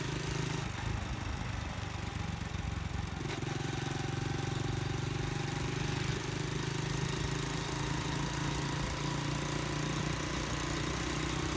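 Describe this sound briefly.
Honda Dream underbone motorcycle's single-cylinder four-stroke engine running under way, heard from the rider's seat over steady wind and road noise.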